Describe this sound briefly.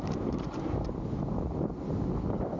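A snowboard sliding and scraping over packed snow, with wind buffeting the microphone.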